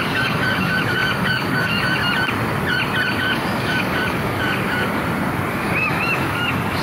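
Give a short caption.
Steady outdoor background noise with small birds calling.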